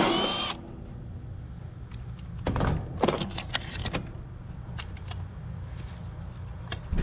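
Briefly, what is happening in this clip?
Clicks and knocks of tools and parts being worked loose in an HVAC unit's control panel.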